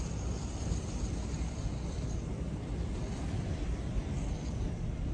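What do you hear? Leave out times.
Steady rumbling roar of fire at burning homes, with a propane tank venting a jet of flame.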